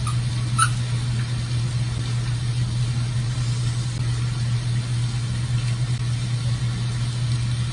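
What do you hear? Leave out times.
A steady low machine hum that does not change.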